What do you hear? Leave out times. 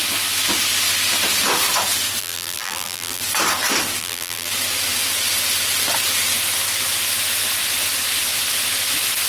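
Sliced pork, carrot, green pepper and onion sizzling steadily in a frying pan, stirred and tossed with wooden chopsticks.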